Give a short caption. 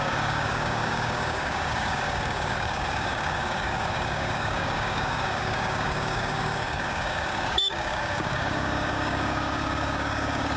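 Ural sidecar motorcycle's flat-twin engine running.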